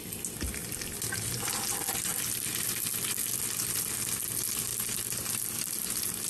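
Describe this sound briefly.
Potato-filled pastry squares sizzling in shallow hot oil in a nonstick frying pan.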